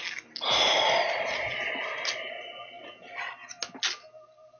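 A long breathy sigh that starts suddenly and fades away over about two seconds, then a few faint clicks and rustles of stiff glossy comic-book pages being handled.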